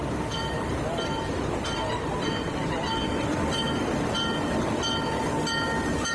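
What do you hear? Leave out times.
Alco RS-5 diesel locomotive rolling past close by.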